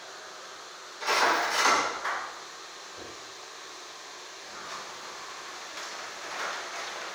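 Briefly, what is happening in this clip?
Washing machine running just after starting its cycle: a steady rushing noise.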